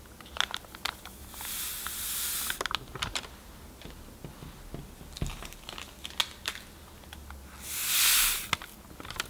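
Paper sheets crinkling and tapping as dry yeast, salt and sugar are tipped off them into a glass bowl of bread flour. There are three hissing pours of granules sliding off the paper; the one in the second half is the loudest and longest.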